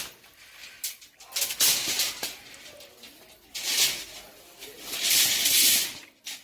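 Coiled steel rebar being straightened by hand with a steel lever bar: the rods scrape and rattle against each other and over brick paving in several short bursts, the longest about three-quarters of the way through.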